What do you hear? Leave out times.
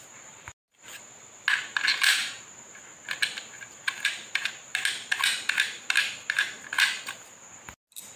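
Clicks, taps and knocks of hard parts being handled and fitted together: a sight's mounting screw, rail mount and housing.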